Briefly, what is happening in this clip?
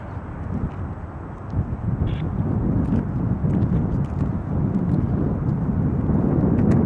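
Wind buffeting the camera microphone outdoors.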